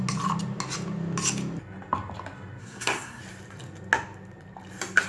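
Steel ladle scraping and clinking against a stainless-steel pressure cooker as spice paste is added and stirred into the liquid, with several sharp clinks about a second apart. A low steady hum runs under the first two seconds and then stops.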